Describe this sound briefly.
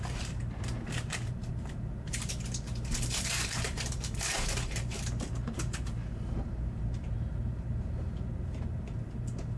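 Plastic wrapping and foil packs of trading cards being torn open and crinkled.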